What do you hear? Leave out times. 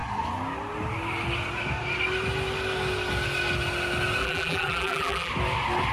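Pickup truck doing burnouts and donuts. Its engine revs up and down several times while the spinning rear tyres squeal and skid.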